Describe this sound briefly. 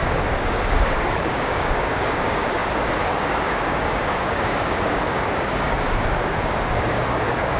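Ishikari River water rushing where a tributary joins the main stream, a steady, even wash of flowing water.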